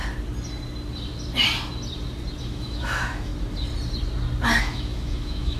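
A woman's sharp exhales, one with each push-up, about every second and a half, over a steady low hum.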